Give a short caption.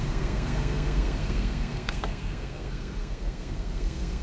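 A cat chewing fish bones close to the microphone, with a few sharp crunches, over a steady low rumble.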